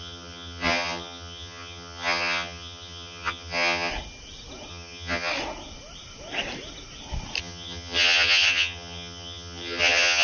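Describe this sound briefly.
Retrieve of a topwater lure on a baitcasting outfit.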